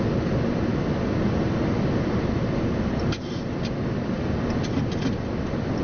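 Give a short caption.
Steady engine and airflow noise of an aircraft in the climb, heard inside the cockpit.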